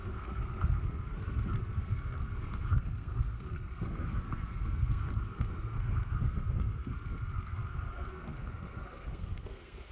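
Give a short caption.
Wind buffeting the microphone, mixed with the rumble and rattle of a mountain bike's tyres and frame on a rough grassy descent.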